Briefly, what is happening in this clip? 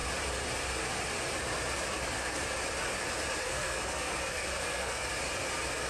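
Steady, unchanging whir of a small electric salon appliance motor with an airy hiss.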